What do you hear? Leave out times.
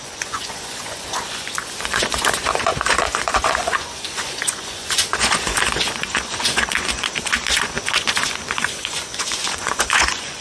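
A dog crunching dry kibble from a paper bowl: irregular runs of crisp crunches with short pauses between.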